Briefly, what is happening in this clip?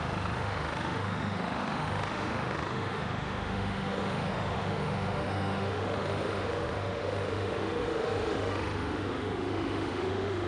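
State police helicopter lifting off from a lawn and climbing away overhead, its rotor noise loud and steady throughout.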